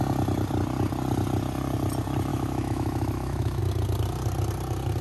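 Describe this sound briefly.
Honda Rancher 350 ES ATV's single-cylinder four-stroke engine idling steadily just after starting on a newly fitted carburetor, its idle running a little high.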